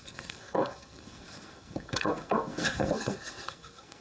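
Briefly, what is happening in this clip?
Mahogany box parts being handled and their glued dovetail joints pushed together by hand.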